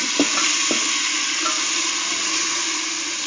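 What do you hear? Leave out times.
Marinated chicken frying in hot oil in a pressure cooker: a steady sizzle that slowly dies down. A few sharp knocks against the pot come through.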